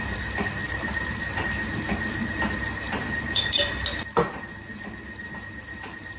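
Pot of quince simmering on a gas hob, a steady watery hiss, with two sharp clinks of a metal spoon against the pot about three and a half seconds in.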